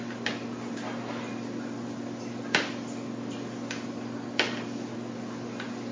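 Spatula tapping and scraping against a wooden soap loaf mould while smoothing soap batter: a few irregular sharp clicks, the loudest a little under halfway through, over a steady low hum.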